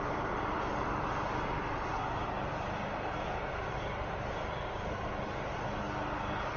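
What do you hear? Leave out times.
MTR Tsuen Wan line M-train electric multiple unit running at speed, heard from inside the car: a loud, steady rumble and rush of wheels on rail.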